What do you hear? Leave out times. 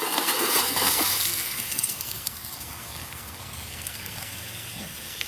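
Dogs wading and splashing through shallow pond water.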